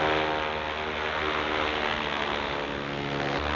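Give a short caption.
An electric hovercraft's brushless motors and 3D-printed propellers running.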